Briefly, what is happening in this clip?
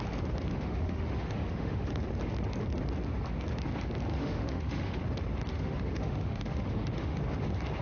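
Passenger train running at speed, heard from aboard: a steady rush of wind and wheel-and-track noise, peppered with many small irregular clicks and rattles.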